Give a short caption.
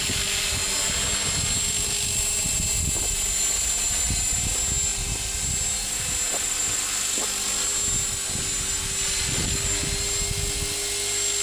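Align T-Rex 450 Pro electric RC helicopter flying, its rotor and motor whine steady with the pitch wavering slightly. Gusty wind buffets the microphone underneath.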